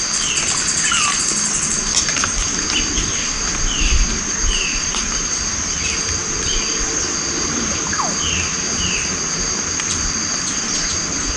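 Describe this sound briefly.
Insects trilling steadily at two high pitches, with short bird calls, often in pairs, scattered through it.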